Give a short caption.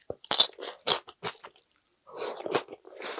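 Close-miked eating of ramen noodles.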